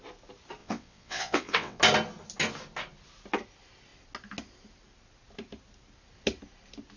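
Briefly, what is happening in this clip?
Screwdriver clicking and scraping against a router's plastic motor housing as the top-cover screws are worked out. There are scattered small clicks and taps.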